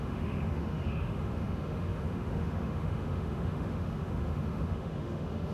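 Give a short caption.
Steady low outdoor rumble with a faint hum, and no siren sounding.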